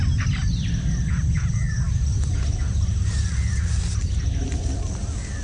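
Woodland ambience: birds calling, with one longer call at the start and short scattered chirps after it, over a low steady rumble.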